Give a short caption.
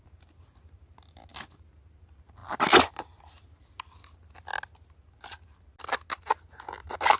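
Banana flower's tough outer bracts being peeled and torn off by hand: crisp tearing and snapping in scattered short bursts with quiet gaps between.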